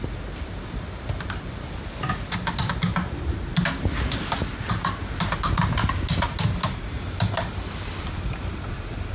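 Typing on a computer keyboard: a quick, uneven run of key clicks starting about two seconds in, which stops with about two seconds left.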